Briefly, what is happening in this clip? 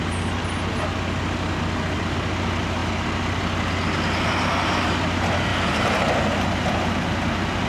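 Diesel engines of heavy fire engines driving on a dirt road, a steady low engine drone with tyre and road noise.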